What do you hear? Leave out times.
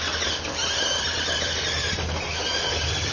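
Toy remote-controlled car's small electric motor and gears whining at a high pitch, swelling and fading as it speeds up and slows down.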